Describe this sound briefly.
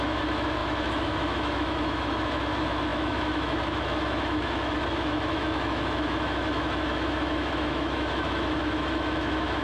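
Fendt 828 Vario tractor running steadily under load while pulling a potato planter across the field, a continuous heavy machine drone.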